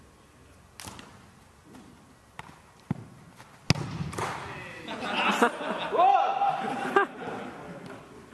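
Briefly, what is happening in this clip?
Soccer ball thumping as it is kicked and controlled on indoor turf, in scattered single knocks.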